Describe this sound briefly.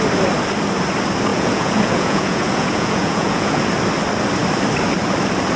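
Steady rush of water flowing over and around boulders in a shallow rocky stream.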